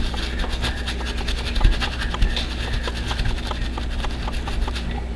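Paintbrush scrubbing solvent-wet flux residue off a circuit board around the GPU chip after a reflow: a rapid run of scratchy bristle strokes over a steady low hum.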